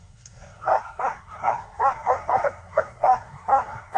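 A sled dog barking over and over, short rising-and-falling barks about three a second, starting about a second in, over a steady low rumble.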